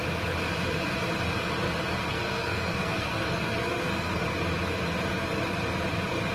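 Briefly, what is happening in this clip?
Kettle heating up toward the boil: a loud, steady rushing noise with a faint whine in it.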